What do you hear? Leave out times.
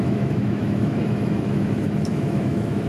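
Cabin noise inside a Boeing 787-8 during the climb after takeoff: a steady rush of engine and airflow with a low hum. A thin whine holds level.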